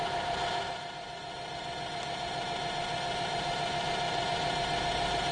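Metal lathe running steadily: a constant machine hum with one steady tone.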